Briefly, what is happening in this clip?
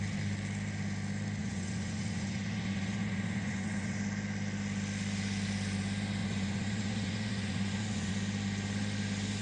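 John Deere 8520 tractor's six-cylinder diesel working steadily under load, pulling a five-furrow reversible plough.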